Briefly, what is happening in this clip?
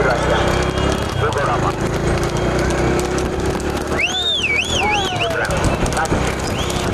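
Men shouting and cheering on a racing horse cart, several voices at once and unbroken.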